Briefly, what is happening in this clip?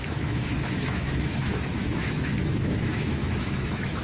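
Heavy rain falling steadily on a wet concrete courtyard, an even hiss of splashing drops.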